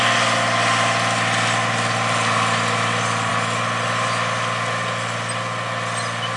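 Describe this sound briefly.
A diesel tractor engine of an International Harvester tractor running steadily under field load, a deep even hum.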